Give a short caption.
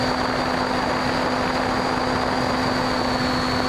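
Electric motor and propeller of a Bixler foam model plane in flight, heard from its onboard camera: a high motor whine that wavers slightly in pitch over a steady rush of wind and propeller noise.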